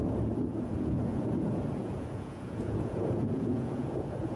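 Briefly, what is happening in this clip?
A long rolling thunder rumble over steady rain.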